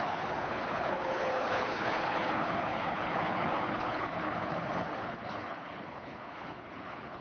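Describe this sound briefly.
Steady motorway traffic noise of lorries and cars passing at speed.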